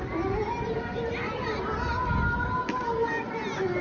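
Outdoor crowd ambience with children's voices and shouts, a long held pitched note in the background, and wind rumbling on the microphone.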